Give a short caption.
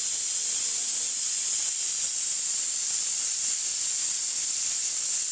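Pressure cooker on a gas stove hissing steadily as steam escapes from its vent.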